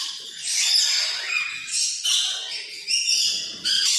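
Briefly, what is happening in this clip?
Many caged birds chirping and whistling at once: a dense, overlapping chatter of short, high calls.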